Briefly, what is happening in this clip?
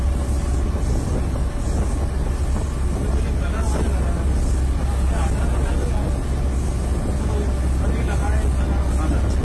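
Train running along the track, heard from the front of the train: a loud, steady rumble with a few short knocks.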